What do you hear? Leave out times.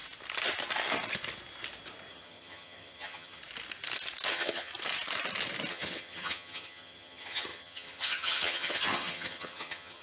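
Packs of 2021 Panini Select baseball cards being torn open and handled.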